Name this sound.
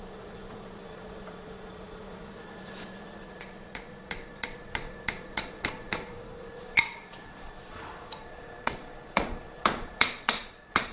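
hammer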